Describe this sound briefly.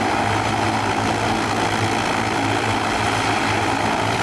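ATR 42-500 turboprop's twin Pratt & Whitney PW127 engines and propellers running steadily at low power while the airliner taxis, a constant propeller drone with no rise in power.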